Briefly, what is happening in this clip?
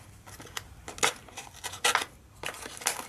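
Kraft-paper mailing envelope being crinkled and torn open by hand.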